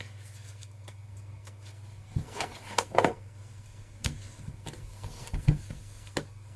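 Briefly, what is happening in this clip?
Sealed trading-card hobby box being opened by hand and its boxed packs handled: wrapping tearing and cardboard rustling, with scattered taps and knocks. A steady low electrical hum runs underneath.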